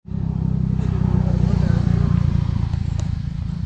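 Wind buffeting the microphone: a loud, irregular low rumble, easing slightly near the end, with faint voices underneath.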